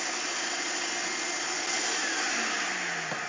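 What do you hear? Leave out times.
Shop-vac running steadily, its hose sucking dust and lint out of the base of an electric clothes dryer.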